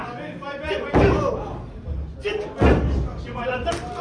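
Two heavy thuds of impacts in a pro wrestling ring, about a second and a half apart, the loudest sounds here, with voices shouting around them.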